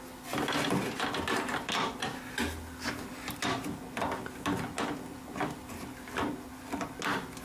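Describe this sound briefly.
Irregular clicks, taps and rubbing of hands working a plastic microswitch into a microwave oven's door-latch switch bracket and pushing its wiring aside, with a faint steady hum underneath.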